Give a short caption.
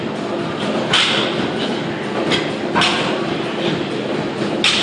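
Plates of an 80 kg barbell knocking on the gym floor as each sumo deadlift rep touches down.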